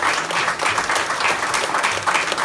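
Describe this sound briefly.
An audience applauding.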